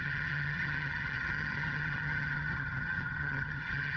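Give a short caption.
Modified race car's V8 engine running steadily, heard from a camera mounted on its hood as the car rolls along at low speed.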